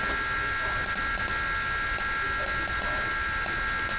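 About a dozen light, irregular clicks from the input device used to handwrite on screen, heard over a faint steady high whine.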